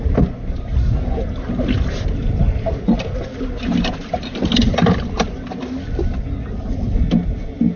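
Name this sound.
boat ambience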